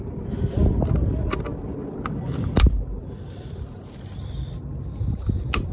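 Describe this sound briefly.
Pliers working at a video doorbell's wiring and mounting bracket: handling noise with a few sharp metallic clicks and snaps.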